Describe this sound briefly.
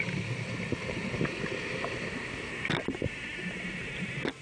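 Muffled underwater water noise.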